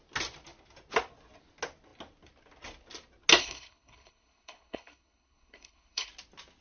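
Irregular plastic clicks and knocks as the white plastic back panel of a Samsung Xpress M2875 laser printer is unclipped and lifted off its frame. The loudest knock comes about three and a half seconds in, as the panel comes free.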